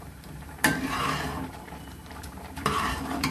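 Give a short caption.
Flat metal spatula stirring and scraping a thick, grainy mixture of reduced milk and sugar in a metal pot.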